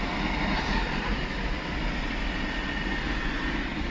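A 2022 Camaro SS's 6.2-litre LT1 V8 idling, heard from inside the cabin as a low, steady hum.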